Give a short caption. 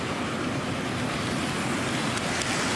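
OO gauge model freight train, a Hornby Class 60 diesel hauling a long rake of wagons, rolling past on model track.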